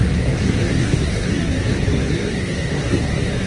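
Wind buffeting the microphone in a steady low rumble, over the wash of surf breaking on the beach.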